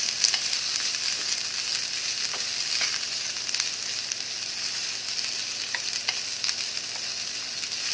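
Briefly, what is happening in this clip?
Onions sizzling in olive oil in a metal wok, stirred with a wooden spatula that scrapes and taps against the pan now and then. The frying hiss is steady, with small crackles and clicks over it.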